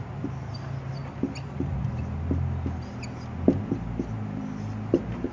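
Whiteboard marker writing Arabic script on a whiteboard: scattered light taps and squeaks of the tip over a low steady room hum.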